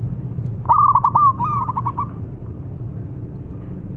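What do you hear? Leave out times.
Zebra dove (perkutut) cooing.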